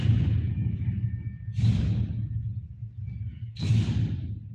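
Loud hits about every two seconds, each fading out quickly, over a steady low rumble, from a taekwondo team's synchronized stage demonstration.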